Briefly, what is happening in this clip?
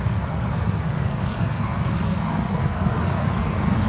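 Steady high-pitched insect drone from crickets or cicadas over a constant low rumble.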